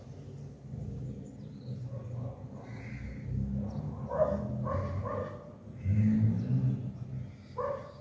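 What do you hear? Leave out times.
A dog barking in short bursts, several times, over a steady low rumble of traffic from outside.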